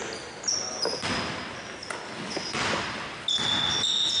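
A basketball dribbled on a hardwood court: several separate bounces echoing in a large, empty hall. Short high squeaks of sneakers on the floor sound between them.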